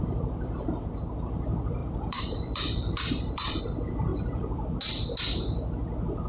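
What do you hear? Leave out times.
A hammer striking a metal drift to bend up the tabs of a locking plate against bolt heads: sharp metallic clinks that ring briefly, mostly in quick pairs.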